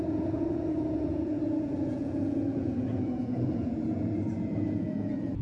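Train running on its rails: a loud, steady rumble with a drone that sinks slightly in pitch, cut off suddenly near the end.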